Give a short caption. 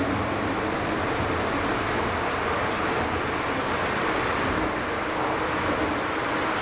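MTR M-Train running through a tunnel, heard from inside the car: a steady rumble and hum of wheels and motors.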